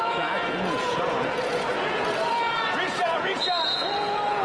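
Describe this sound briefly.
A large arena crowd of many voices shouting and cheering at once around a wrestling match. A few short, steady whistle blasts sound over it at intervals.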